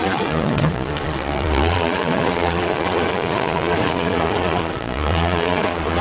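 Komatsu WA350 wheel loader's diesel engine running hard under load, its speed rising and falling a few times as it works.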